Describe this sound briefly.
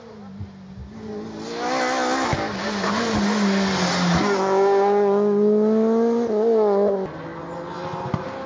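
Renault Clio R3 rally cars, each with a naturally aspirated 2.0-litre four-cylinder, at full throttle on a stage. The engine note climbs steeply and drops back at each quick upshift, again and again. It comes in three separate passes.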